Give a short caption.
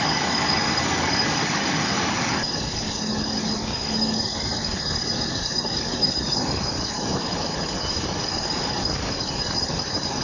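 Jet engines on an aircraft carrier's flight deck: a steady roar with a high whine.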